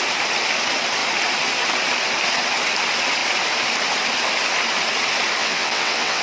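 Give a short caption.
Small rocky stream rushing and splashing down little cascades, a steady even rush of water.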